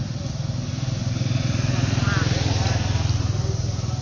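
A motorcycle engine running, a low pulsing rumble that grows louder towards the middle and eases off near the end, as if passing by.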